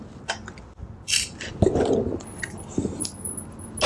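Handling noise from a handmade paper journal: paper rustling with scattered light clicks and taps as a ribbon is threaded with a needle through holes in its spine.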